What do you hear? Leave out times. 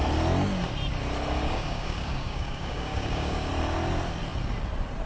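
Royal Enfield Himalayan 450's single-cylinder engine running under way in city traffic.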